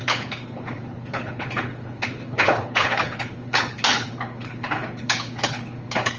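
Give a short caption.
LG Mega Capacity clothes dryer running with a steady motor hum.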